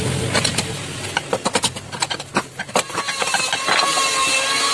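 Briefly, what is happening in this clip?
Hand chisel cutting into a carved wooden panel: a run of sharp clicks and taps as chips come away.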